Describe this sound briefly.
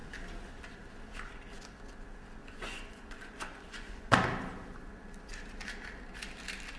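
Small handling noises from a cigarette packet being opened and a cigarette taken out: light clicks and cardboard rustles.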